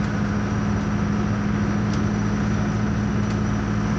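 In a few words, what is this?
bus engine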